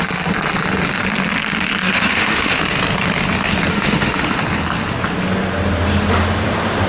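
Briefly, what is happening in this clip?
Outdoor background noise: a steady low rumble of road traffic.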